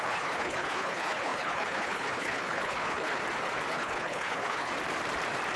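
Large audience applauding: dense, steady clapping with no letting up.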